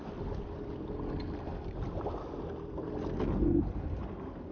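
Small fishing boat at sea: a steady engine hum under wind on the microphone and waves against the hull, with a couple of light knocks about two and three seconds in.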